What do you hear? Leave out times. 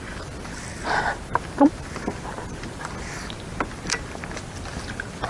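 Fishing rod and baitcasting reel being handled.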